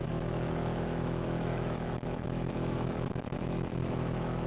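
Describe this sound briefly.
Dune buggy engine running at a fairly steady speed.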